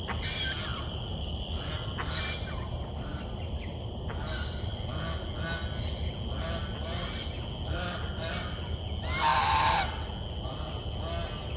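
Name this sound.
goose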